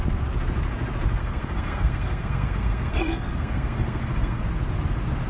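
Street traffic: a steady rumble of car engines and tyres. About three seconds in there is one brief high-pitched squeak.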